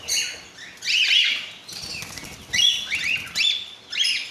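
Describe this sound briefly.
A flock of cockatiels chirping and chattering almost without pause in quick, high calls.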